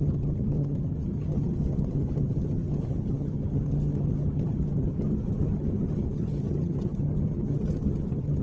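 Steady low rumble of a Mitsubishi Mirage driving along an open road, heard from inside the cabin: engine and tyre noise with no breaks or changes.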